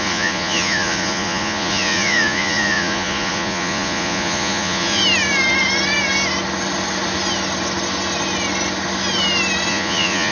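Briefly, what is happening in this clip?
Corded handheld rotary tool running with a steady whine.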